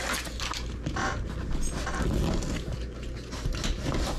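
Hands handling a cardboard box, fingers rubbing, tapping and prying at its lid while trying to get it open: scattered soft knocks and scrapes.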